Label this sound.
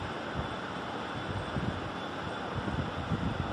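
microphone noise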